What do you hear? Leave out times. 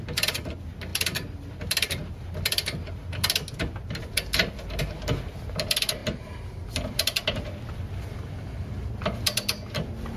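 Torque wrench being swung back and forth as a ratchet on a suspension nut, its ratchet head giving runs of sharp clicks.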